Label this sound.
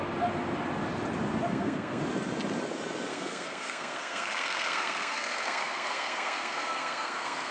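bus engine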